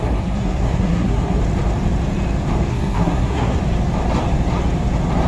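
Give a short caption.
Heavy diesel engine running steadily with a deep low rumble.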